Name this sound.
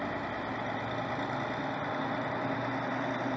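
truck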